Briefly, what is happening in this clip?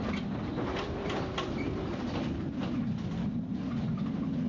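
Truck engine running steadily as it climbs a rough gravel road, its pitch rising and falling a few times with the throttle, with the body rattling and knocking over the bumps.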